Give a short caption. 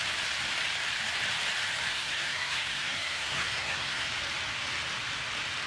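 HO scale model trains running on sectional track: a steady rushing rattle of metal wheels rolling over the rails.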